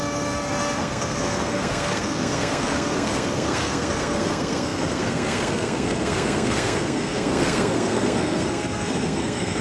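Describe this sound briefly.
Hawk Sky RC trainer plane in flight, heard from on board: its electric motor and propeller whine steadily under rushing wind on the microphone.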